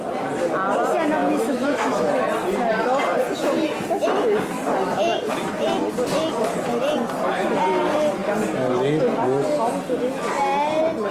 Waldgeist, Eiserne Hand, Wiesbaden
Ausruhen + speisen nach der Pilze-Suche